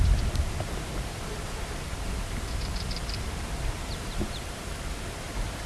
Keratokampos, Viannos, Greece - Bird Singing
This year various species of birds have migrated to Crete. Keratokampos is just a little bit greener than other parts of the south, and is an attractive destination of these birds.
September 2017